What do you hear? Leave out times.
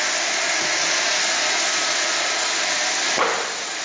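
Multi-blade rip saw running and cutting slab wood fed in on its belt conveyor: a loud, steady sawing noise.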